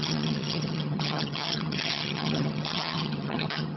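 Clear plastic wrapping crinkling and rustling in hand during gift unwrapping, in irregular faint bursts, over a faint steady low hum.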